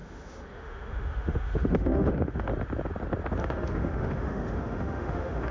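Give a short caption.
Steady rumbling road and wind noise from a moving car.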